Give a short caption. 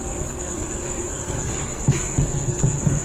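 A steady, high-pitched, insect-like tone sits in the background of a quiet room.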